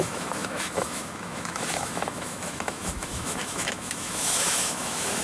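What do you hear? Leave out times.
Hands working a thin cable into the seams of plastic interior trim panels under a car's dashboard: scattered light clicks and scrapes of plastic, with a few longer rustles.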